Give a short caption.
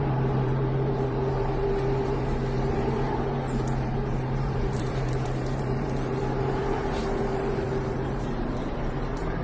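A steady low mechanical hum, like a running engine, over an even outdoor background noise.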